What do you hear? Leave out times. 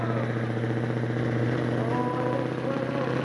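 Mack semi truck's turbo diesel engine under full load pulling the sled.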